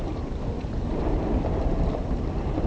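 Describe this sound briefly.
Wind buffeting the microphone on an open boat: a steady, churning low rumble.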